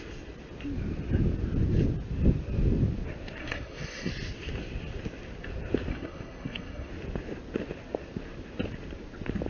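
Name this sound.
footsteps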